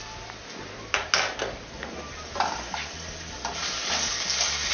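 Chopped onion and garlic frying in a little oil in a nonstick wok, stirred with a silicone spatula: a few light taps of the spatula, and a soft sizzle that grows louder over the last second and a half.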